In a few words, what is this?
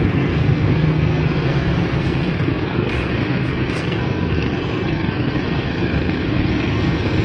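wind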